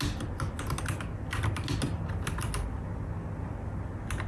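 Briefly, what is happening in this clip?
Continuous fast typing on a Royal Kludge RKH81 hot-swap mechanical keyboard fitted with Cyan switches: a dense, uneven patter of key clicks.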